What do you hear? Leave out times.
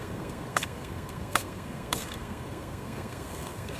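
A metal spoon clinking and scraping against a steel plate and container while dal and rice are served and eaten: about a dozen short, sharp clicks and a few brief scrapes, scattered irregularly.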